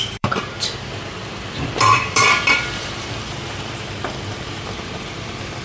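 Metal pot lid being lifted off a cooking pot, with a few light clinks and then two loud ringing clanks of metal on metal a little after one and a half seconds in.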